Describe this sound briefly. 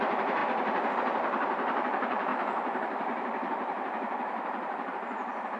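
Steam-hauled passenger train's coaches rolling past on the track, the noise fading steadily as the train draws away into the distance.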